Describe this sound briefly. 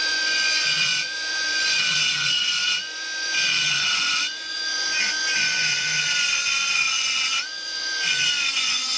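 Pneumatic die grinder with a carbide burr cutting into a cracked cast iron pump housing, burring out the cracks so they can be filled with braze.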